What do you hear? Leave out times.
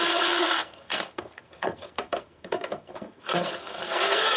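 A quarter-inch hand ratchet clicking.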